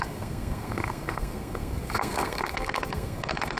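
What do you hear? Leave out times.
Handling noise.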